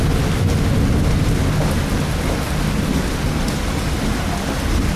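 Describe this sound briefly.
Heavy rain falling steadily.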